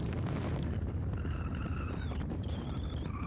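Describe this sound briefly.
Victory Highball's V-twin engine running at a steady cruise, a low rumble mixed with heavy wind buffeting on the microphone.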